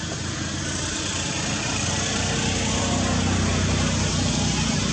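Steady hum and hiss of a motor vehicle running, slowly growing louder.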